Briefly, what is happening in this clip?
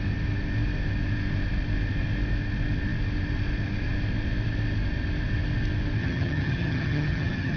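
Motorcycle engine running at a steady cruising speed, with heavy wind noise on the microphone.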